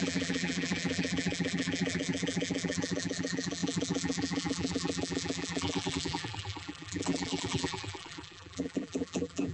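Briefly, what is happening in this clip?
Small marine diesel engine running with a steady rapid beat.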